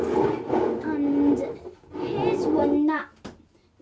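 A young girl speaking in two short phrases.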